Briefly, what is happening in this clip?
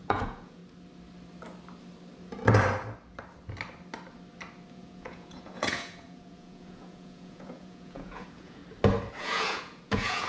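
Chef's knife chopping carrot on a wooden cutting board.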